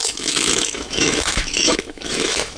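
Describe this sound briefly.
Someone chewing Lay's potato chips: irregular crisp crunching with a few sharper crunches.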